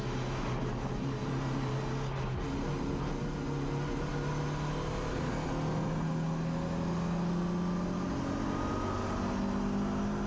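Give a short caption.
BMW 318ti Cup race car's four-cylinder engine running hard under load.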